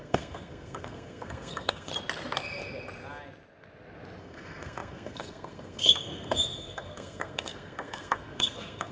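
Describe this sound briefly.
Table tennis rallies: the ball clicks sharply off the players' bats and the table in quick exchanges, in several bursts separated by short pauses between points.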